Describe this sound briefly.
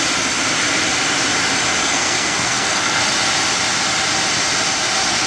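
Steady, loud hiss of rushing air inside an aircraft cabin.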